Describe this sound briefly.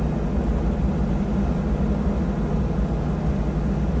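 Truck driving at a steady speed, heard from inside the cab: an even engine and road rumble with a low, steady hum.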